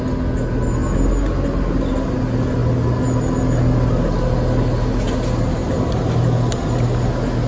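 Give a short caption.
InterCity 225 electric train, driving van trailer 82211 leading with Class 91 locomotive 91105 at the rear, humming steadily as it starts to pull away.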